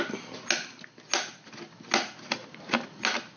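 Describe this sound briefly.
Irregular sharp clicks and taps of hard plastic, about a dozen, spaced unevenly: the plastic case of an HP tm2 laptop being pried and worked open by hand.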